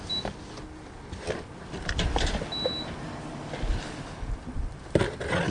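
Clothes and plastic hangers being handled, with scattered rustles and clicks over a low wind rumble on the microphone. Two short high squeaks come in, one early and one near the middle.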